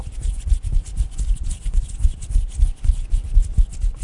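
Fingers and hands rubbing and brushing close around a Blue Yeti microphone: a continuous, fast rustling hiss with deep rumbles from the hands moving right at the mic.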